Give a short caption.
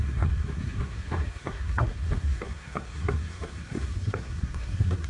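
A horse walking across a wooden plank bridge.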